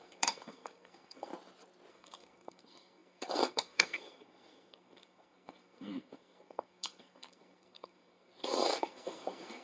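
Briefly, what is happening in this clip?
Someone eating crunchy cereal with almonds: a spoon clinking and scraping in a ceramic bowl.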